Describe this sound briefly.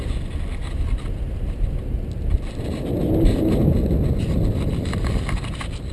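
Wind buffeting the camera microphone.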